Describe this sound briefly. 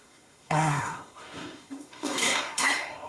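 Metal tire-changing tools clanking against a dirt bike wheel rim and the Rabaconda tire-changer stand as a tire is worked off the rim.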